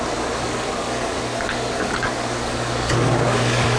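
A few light clicks over a low hum, then a metal lathe starts up about three seconds in and runs with a steady hum as its chuck spins.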